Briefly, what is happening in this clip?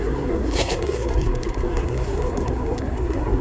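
Steady low rumble of wind and handling noise on a body-worn camera's microphone, with a steady hum and a few light clicks.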